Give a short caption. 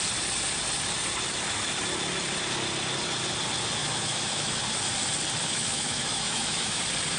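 Steady road traffic passing close by: vans, cars and trucks driving past, their engines and tyres on a wet road making a continuous rushing noise.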